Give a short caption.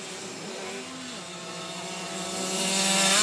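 50cc two-stroke youth motocross bikes racing past at high revs.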